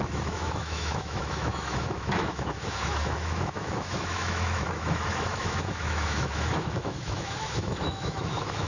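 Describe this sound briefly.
Long-tail boat engine running under way, with wind buffeting the microphone.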